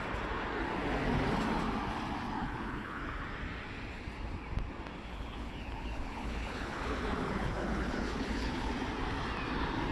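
Road traffic on a wet street: a steady hiss of tyres and engines, swelling as a vehicle passes about a second or two in and again near the end, with low wind rumble on the microphone.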